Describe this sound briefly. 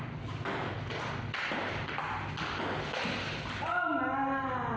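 Table tennis rally: the celluloid/plastic ball clicking off paddles and the table again and again in quick, uneven succession, with short shouts of voices between points.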